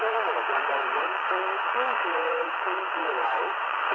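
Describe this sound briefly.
Tecsun PL-330 portable shortwave receiver's speaker playing the Canadian Coast Guard marine weather broadcast on 2749 kHz upper sideband: a voice reads the forecast through steady static and hiss, with the thin, telephone-like sound of single-sideband reception.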